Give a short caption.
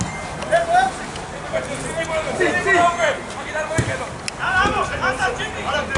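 Footballers shouting calls to each other across the pitch, with a few sharp thuds of the ball being kicked.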